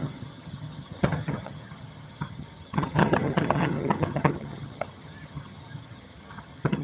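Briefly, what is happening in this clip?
Aerial fireworks going off in rapid salvos of many quick bangs and crackles.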